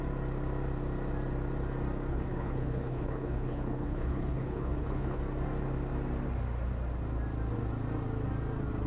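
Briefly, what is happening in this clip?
CFMoto CForce ATV's single-cylinder engine running steadily.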